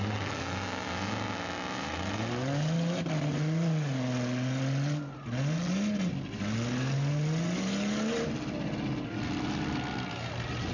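Demolition derby pickup truck engines revving hard, their pitch rising and falling over and over as the trucks accelerate and back off, with more than one engine going at once.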